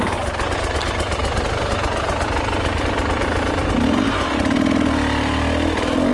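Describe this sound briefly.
Husqvarna TE300i two-stroke enduro motorcycle engine running at low revs, with repeated short throttle blips that briefly raise its pitch.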